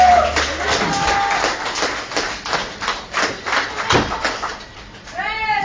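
The band's last chord rings out on electric guitar and bass and stops about half a second in. Then a small audience claps. Near the end comes a short run of high, rising-and-falling vocal calls.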